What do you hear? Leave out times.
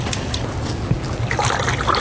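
Water sloshing and trickling in a glass dish as raw possum pieces are rinsed by hand.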